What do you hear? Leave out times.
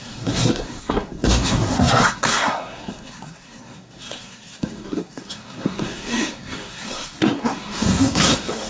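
A deflated inflatable foil board's stiff PVC skin being unfolded and handled: irregular rustling, rubbing and scraping.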